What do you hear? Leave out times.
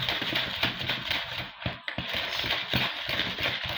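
Butter and sugar being creamed by hand in a plastic bowl: a hand beater scraping and slapping rapidly through the mixture.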